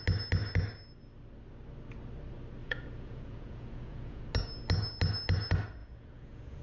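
Hammer taps seating a new gear-selector shaft oil seal in a Polaris RZR 170 transmission case: two quick runs of about six sharp metallic taps with a short ring, a few seconds apart.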